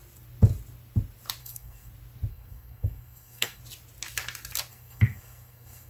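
Paper being handled: crinkling and rustling, with about five soft knocks on the work table, the first and last the loudest.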